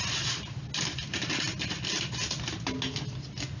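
Dry Lipton chicken noodle soup mix shaken from its paper envelope into a pot of broth: a faint rustle of the packet, then a run of light ticks and rustles as the mix falls in about a second in.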